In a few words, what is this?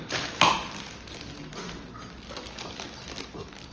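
plastic bag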